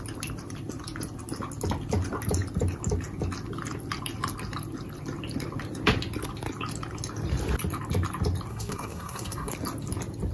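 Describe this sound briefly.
Shiba Inu dogs eating from ceramic bowls: faint, irregular chewing and smacking of food.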